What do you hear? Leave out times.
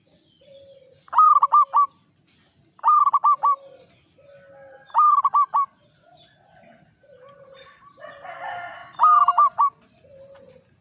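Zebra dove (perkutut) singing.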